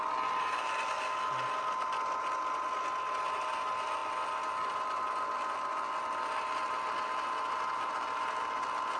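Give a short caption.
Hy-Gain CD-45II antenna rotator's motor and gear train running under the load of a five-band beam, giving a steady mechanical whine.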